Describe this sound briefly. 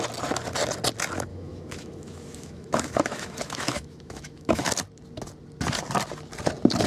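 Foil Topps Chrome card packs crinkling and rustling as they are handled and stacked, in irregular bursts with sharp clicks as packs are set down.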